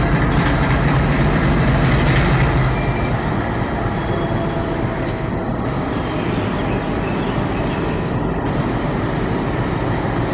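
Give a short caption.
ALCo diesel locomotive running on the move, its engine a loud low rumble that builds steadily.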